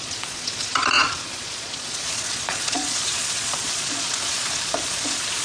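Chopped onion and green chillies sizzling as they go into hot mustard oil in a non-stick frying pan, with a brief loud burst about a second in, then steady frying hiss. A wooden spatula scrapes and taps against the pan as they are stirred.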